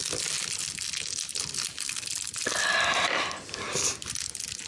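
Small clear plastic wrapping crinkling and crackling as fingers pick and pull at it to free a small part, with a denser rustle a little past halfway.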